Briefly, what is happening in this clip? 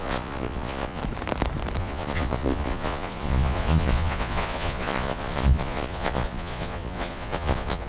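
Rain pattering on a taut fabric umbrella canopy just overhead: a dense, steady spatter of individual drop hits, with a few low thumps along the way.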